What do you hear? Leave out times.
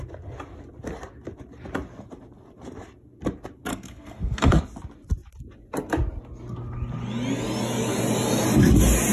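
Prolux Tritan vacuum cleaner running with its hose in a drawer of socks.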